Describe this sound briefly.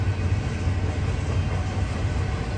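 Double-stack intermodal freight train's container cars rolling past, a steady rumble of steel wheels on the rails.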